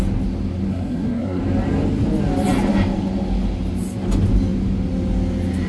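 Hydraulic excavator's diesel engine running steadily under load, heard from inside the cab, with the hydraulics working as the bucket dumps and the boom swings back; the noise surges briefly about two and a half seconds in.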